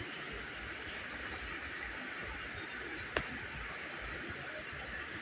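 Steady high-pitched insect drone, one unbroken tone, with a single faint click about three and a half seconds in.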